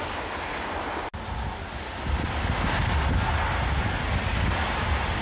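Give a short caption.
Birmingham Roller pigeons cooing.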